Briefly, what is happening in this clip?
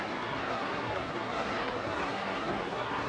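Massed firecrackers going off across the city at once, their crackling merged into a dense, steady noise without separate bangs.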